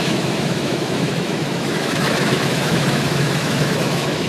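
Steady rumbling and rushing noise heard from the top deck of an Alexander Dennis Enviro500 double-decker bus as it moves through an automated bus wash, with its brushes and water spray on the body.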